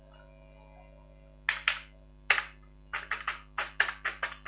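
Typing on a computer keyboard. After a quiet start there are a few separate keystrokes about two seconds in, then a quicker run of keystrokes near the end.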